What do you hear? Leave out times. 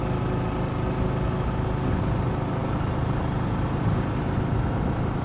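Engine and road noise of a moving vehicle, heard from on board.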